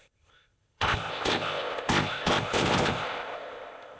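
About a second in, a semi-automatic 5.56 mm T36C rifle (civilian G36C clone) fires about six rapid, irregularly spaced shots over two seconds. A ringing echo follows and fades out over the last second.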